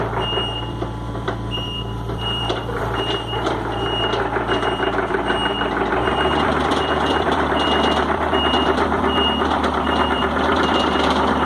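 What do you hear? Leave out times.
Case CX55B mini excavator's diesel engine running steadily.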